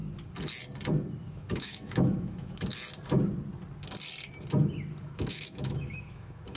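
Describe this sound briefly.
Hand socket ratchet clicking in repeated strokes as it turns a lug nut to pull an oversized-knurl wheel stud into its press-fit hole in the hub.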